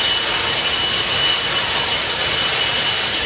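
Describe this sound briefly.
TriCat 45M fast ferry's Solar Taurus gas turbines running while it manoeuvres alongside the pier, a steady high whine over the rushing churn of its KaMeWa waterjets.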